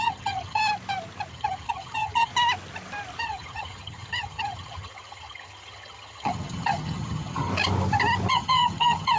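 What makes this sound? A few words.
animal call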